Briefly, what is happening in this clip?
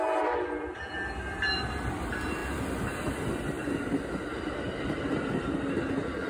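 Locomotive horn sounding a run of long and short blasts.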